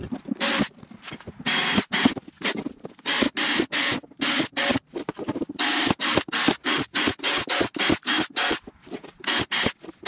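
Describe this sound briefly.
Cordless drill boring holes through a plexiglass sheet.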